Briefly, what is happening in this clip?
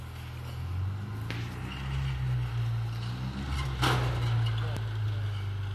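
Off-road vehicle's engine running steadily at low revs as it crawls down a rocky trail.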